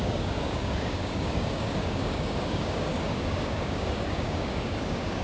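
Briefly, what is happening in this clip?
Ocean surf breaking and washing up a sandy beach: a steady, continuous rush of waves.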